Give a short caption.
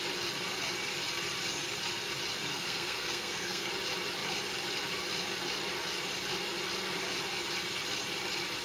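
Myford lathe running slowly with a cast-iron flywheel bolted to its faceplate, a cutting tool turning down the flywheel's hub. A steady machine running sound with a few held tones, unbroken throughout.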